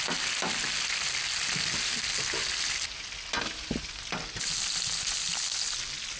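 Chicken wings deep-frying in a large wok of hot oil, a steady sizzle. Several sharp clinks of a perforated metal skimmer come as the fried wings are scooped out, two near the start and three a little past the middle.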